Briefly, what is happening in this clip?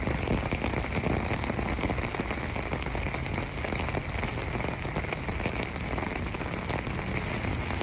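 Steady patter of falling water: a continuous hiss dense with small drop-like ticks, with a steady high band of sound above it.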